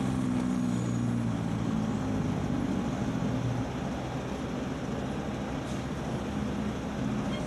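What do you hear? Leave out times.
Diesel engines of loaded logging trucks pulling trailers, working hard as they pull away, the engine note rising in pitch and dropping back several times as they go up through the gears.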